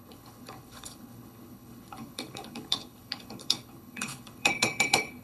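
A spoon stirring a drink in a ceramic mug, clicking and scraping against the inside. About four and a half seconds in, a quick run of taps against the mug that ring briefly.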